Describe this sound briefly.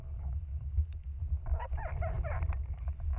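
Wind buffeting an action-camera microphone on a windfoil rig at speed. There are irregular bursts of rushing, splashing water from the board and foil cutting through the chop.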